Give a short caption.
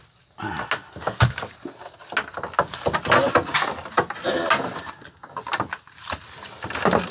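Water splashing and spattering over a fishing net, with irregular sharp knocks and clatter as the net is handled on the boat's deck.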